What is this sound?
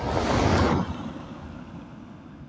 Sound effects > Vehicles
car driving by
automobile, drive, car